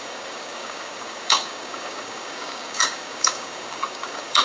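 Mouth clicks and lip smacks while chewing and tasting a jelly bean: four sharp clicks roughly a second and a half apart, with a few fainter ones between.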